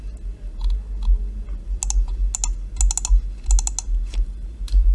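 Typing on a computer keyboard: a few scattered keystrokes, then quick runs of keys between about two and four seconds in, over a steady low hum.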